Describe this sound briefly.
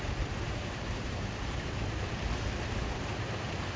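Heavy rain pelting a truck's windshield while driving, heard from inside the cab as a steady hiss over a low rumble of road noise, starting abruptly.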